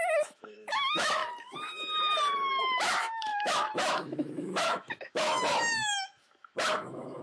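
West Highland White Terrier barking and howling in an excited frenzy: sharp barks mixed with long, drawn-out howls that slide slowly down in pitch. There is a short lull near the end, then one more bark.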